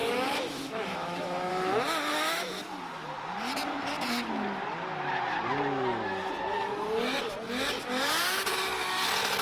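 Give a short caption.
Drift cars' engines revving hard, their pitch swinging up and down again and again, with tyres squealing and skidding.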